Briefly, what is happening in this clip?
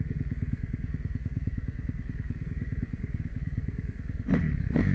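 A 2009 Kawasaki KX250F's four-stroke single-cylinder engine idling, with a few sharp clicks.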